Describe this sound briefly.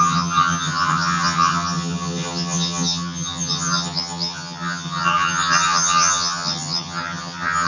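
Wild birds calling: repeated short bouts of rapid, high trilling chirps alternating with lower chirping calls.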